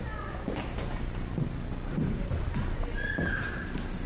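Irregular footsteps and knocks on a hard floor as someone walks along carrying a cardboard sheet, with a short high squeak near the end.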